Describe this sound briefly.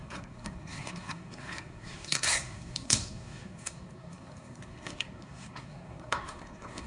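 Depron foam-board parts being handled and pressed into their slots, giving irregular crackles and clicks of foam rubbing and pressing, over a faint steady low hum.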